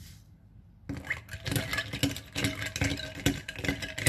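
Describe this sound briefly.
Ice cubes clinking in a stemmed glass and a drink poured over them, in two loud spells of clinking and splashing with scattered clinks between.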